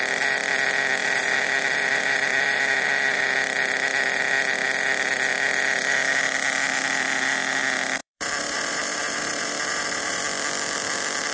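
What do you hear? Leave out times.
Small two-stroke nitro glow engine of a Redcat Volcano SV RC truck running steadily during its first break-in run, a continuous high-pitched buzz.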